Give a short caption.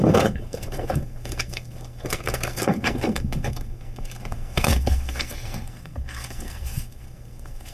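Trading cards in plastic sleeves and top loaders being handled and set down on a mat: plastic rustling and crinkling with scattered light clicks, over a faint steady low hum.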